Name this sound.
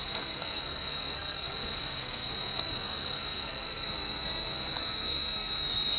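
electrical whine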